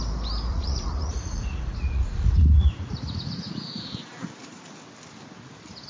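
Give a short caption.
Wild birds calling in woodland.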